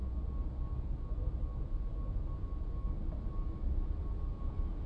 a huge moving staircase on the 4th floor of the building leading to the office level.
international city scapes - social ambiences and topographic field recordings